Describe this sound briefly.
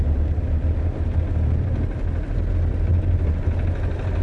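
A motor vehicle running with a steady low rumble.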